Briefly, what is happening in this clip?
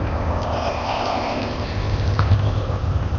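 Motorcycle engine running at low speed with a steady low beat that slowly gets quieter.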